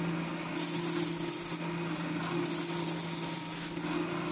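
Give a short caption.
Metal lathe running with a steady motor and gearbox hum, its chuck spinning as a black bored fitting is turned.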